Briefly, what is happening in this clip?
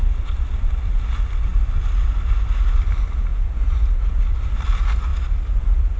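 Steady low rumble of wind on a trail camera's microphone, with faint rustling now and then from wild boars rooting through dry leaf litter.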